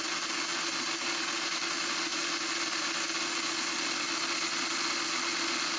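Electric drill running steadily at one constant pitch, spinning to twist a doubled strand of 26-gauge Kanthal wire held under tension with pliers.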